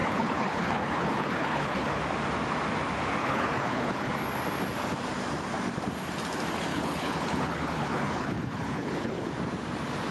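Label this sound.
road traffic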